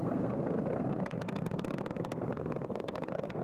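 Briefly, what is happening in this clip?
Falcon 9 first-stage engines roaring during ascent: a steady, crackling rumble that holds at one level without a break.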